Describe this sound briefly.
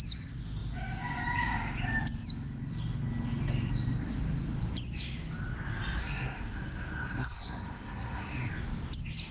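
White-eye (vành khuyên) calling.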